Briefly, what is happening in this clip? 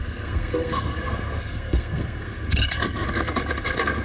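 Hands handling radiator valve fittings and a plastic valve cap: scattered small clicks and scrapes.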